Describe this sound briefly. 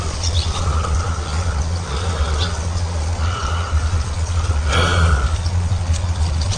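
Domestic hens giving a few soft, short calls while they feed on fruit, over a steady low rumble.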